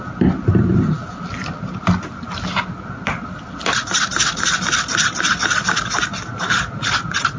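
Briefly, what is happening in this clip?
Hand-working sounds of resin crafting with a stirring stick, a paper cup and metal tweezers in a glitter bottle.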